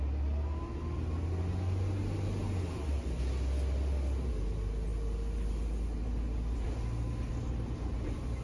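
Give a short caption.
A Mercedes-Benz OM926 six-cylinder turbo-diesel in an OH1830LE bus, heard from inside the cabin as the bus pulls away.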